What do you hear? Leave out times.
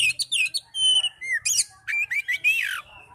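Oriental magpie-robin singing: a fast, varied run of sharp whistles, chirps and quick trills in phrases broken by short pauses.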